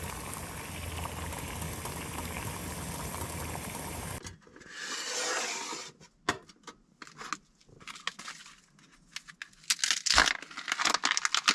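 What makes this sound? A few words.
gas stove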